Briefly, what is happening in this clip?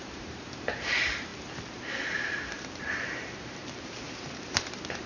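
Miniature pinscher sniffing at a mirror, its nose against the glass.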